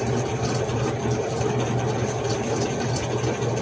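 A steady low machine hum, even in level throughout, with a few faint light ticks over it.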